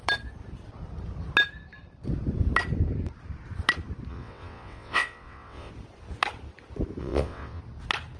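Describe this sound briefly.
A quick series of baseball bats striking pitched balls.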